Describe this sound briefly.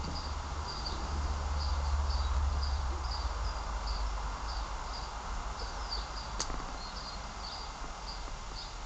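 Outdoor ambience.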